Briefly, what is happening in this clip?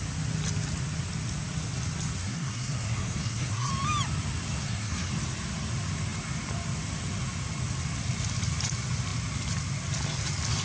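Steady outdoor background with a low hum, broken by three short high calls that rise and fall, with some rustling.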